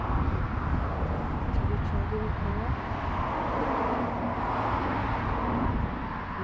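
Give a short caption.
Street ambience from a walking camera: wind buffeting the microphone with a steady low rumble, and road traffic passing alongside.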